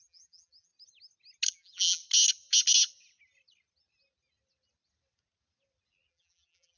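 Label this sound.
black francolin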